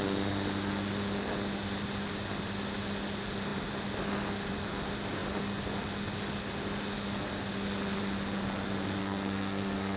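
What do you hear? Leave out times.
Super Cub S electric RC plane's motor and propeller running steadily under power through the takeoff roll and climb, heard from a camera mounted on the plane: a loud, steady buzzing tone over rushing air.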